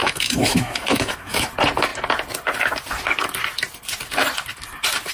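Plastic sauce packet crinkling and crackling as it is squeezed empty, with irregular sharp crackles, the loudest about half a second in and again near the end.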